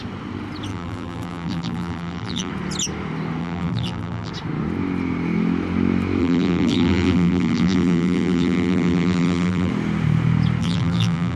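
A passing motor vehicle's engine, its pitch shifting up and down as it goes by, loudest in the middle. Short high chirps from tree sparrows come several times over it.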